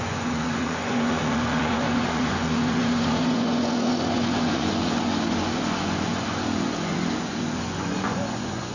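Low engine hum of a motor vehicle, growing louder to a peak about three and a half seconds in and then fading, with insects buzzing.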